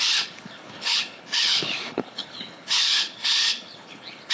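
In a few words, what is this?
mockingbird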